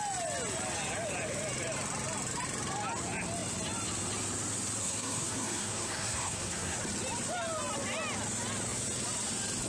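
Motorcycle and small parade-vehicle engines running steadily, with voices calling out from a crowd over them.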